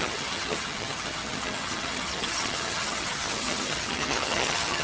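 Passenger train running along the track, heard from inside the coach: a steady rumble and hiss of wheels on rails with a faint low hum.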